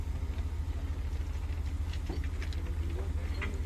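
Steady low rumble of an idling diesel engine, with a few sharp metallic clinks from the excavating chain and tools about three and a half seconds in.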